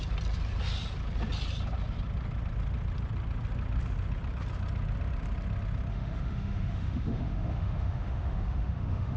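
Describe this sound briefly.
Ferguson TEF20's 2.1-litre four-cylinder diesel engine running steadily under load as it pulls a plough.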